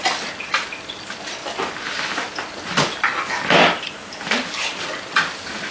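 A large dog's claws clicking and tapping on a hardwood floor as it steps around and onto a rubber paw pod, with one much louder sharp knock a little over halfway through.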